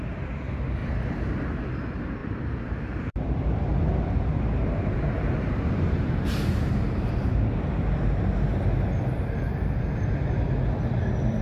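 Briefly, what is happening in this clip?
City buses running along a busy avenue, a steady engine rumble over traffic noise.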